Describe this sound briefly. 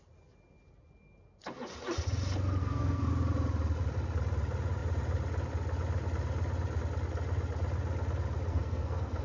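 BMW R1150R's boxer-twin engine started.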